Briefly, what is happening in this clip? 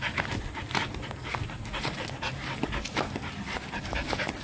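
Dog panting in quick, breathy puffs while trotting on a leash, with sharp footstep clicks and crunches on dry ground.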